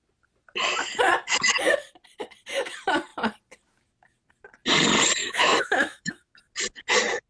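Women laughing over a video call in two bouts, the second louder than the first.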